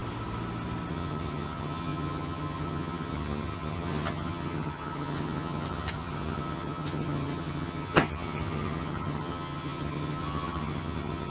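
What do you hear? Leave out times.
Steady machine hum of a repair shop.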